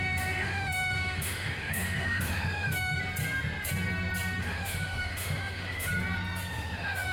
Yongfu St., 三重區, New Taipei City - Traditional temple festivals